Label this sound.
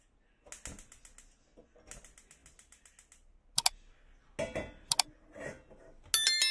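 hand blender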